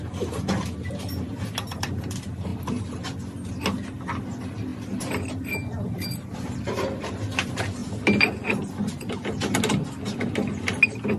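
Metal lathe running with a splined truck countershaft in its three-jaw chuck: a steady low hum from the machine's gearing, with scattered light clicks and knocks that grow sharper near the end.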